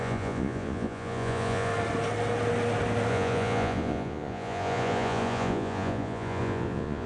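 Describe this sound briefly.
Horns of railway maintenance-of-way track machines sounding in long, overlapping blasts of several tones.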